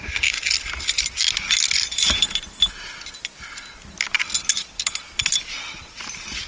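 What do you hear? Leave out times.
Metal trad-climbing gear, carabiners and cams on a harness, jangling and clinking in bouts as a climber jams up a granite crack, with scuffs on the rock.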